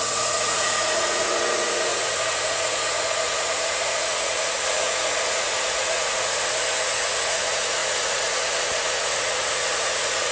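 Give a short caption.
CNC machining centre running a floor finishing pass in 4140 pre-hard steel with a 3/4-inch ball-nose cutter at 3200 RPM: a steady rushing hiss with faint steady tones.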